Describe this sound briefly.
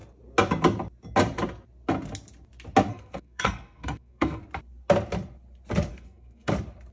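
Groceries being put away in a refrigerator: yogurt cups, cans and plastic containers knocking and clicking as they are set on glass shelves and into clear plastic bins, in a long run of separate taps.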